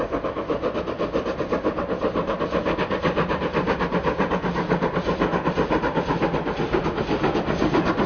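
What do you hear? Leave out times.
GWR 5700 class 0-6-0 pannier tank steam locomotive No. 5775 working hard with a train of coaches. Its exhaust beats come in a fast, even rhythm and grow steadily louder as it approaches.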